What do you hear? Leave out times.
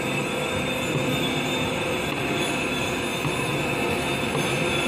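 Rotary tablet press running steadily as it compresses one-inch chlorine tablets: a dense metallic clatter of the turret's punches with rapid small clicks and a steady high whine.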